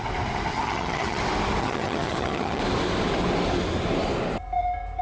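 Tobu Tojo Line electric train passing, its running noise swelling to a peak and fading. A little before the end it gives way abruptly to a level-crossing warning bell ringing at about two strikes a second.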